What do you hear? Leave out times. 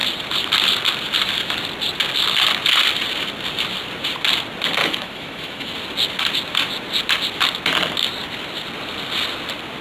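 Folded paper origami modules rustling and clicking as they are handled and slid onto the points of the row below, in irregular small bursts.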